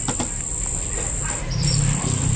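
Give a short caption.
Steady high-pitched trill of crickets.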